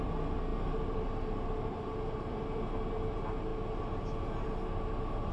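Mercedes-Benz Citaro C2 G articulated bus running steadily: an even engine and driveline hum with a constant tone over a low road rumble.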